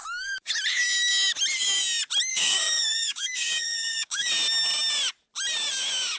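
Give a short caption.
An animal squealing over and over.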